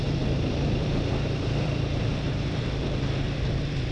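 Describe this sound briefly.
Twin-cylinder motorcycle engine running steadily while riding, heard from a helmet camera with a steady rush of wind and road noise.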